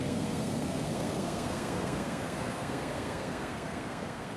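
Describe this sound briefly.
Atlantic surf breaking and washing up a sandy beach.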